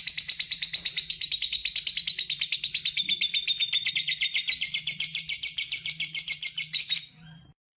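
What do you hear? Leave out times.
Fischer's lovebird calling.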